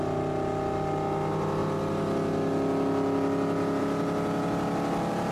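Tow boat's engine running at a steady cruising pitch while pulling a wakeboarder, over a hiss of water and wind.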